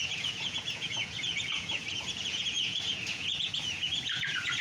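Ducklings peeping: many short, high chirps overlapping in a continuous stream.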